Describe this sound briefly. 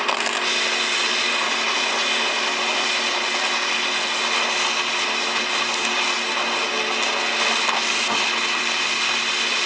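Blow torch flame running with a steady rushing hiss, with a few faint crackles from the burning popcorn.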